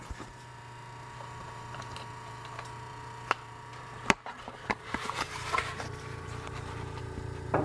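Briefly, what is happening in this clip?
Steady low hum of a GE Monitor Top refrigerator's sealed compressor running, with a scatter of sharp clicks and knocks over it.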